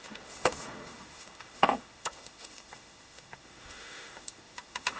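Metal parts of an opened refrigeration compressor's motor end knocking and clicking as they are handled: a handful of sharp knocks, the loudest about two seconds in.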